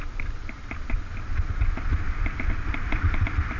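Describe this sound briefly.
Mountain bike ridden over a bumpy grass singletrack: a steady low rumble and uneven thumps from the trail, with rapid rattling clicks from the bike.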